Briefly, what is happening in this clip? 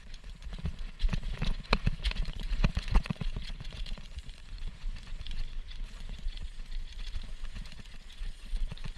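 Mountain bike rattling and clattering down a rough, snowy trail, heard through an action camera mounted on the rider.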